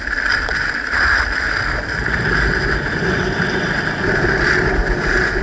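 Skis sliding and carving over packed snow in a steady hiss that swells and fades with each turn, with wind rumbling on the microphone.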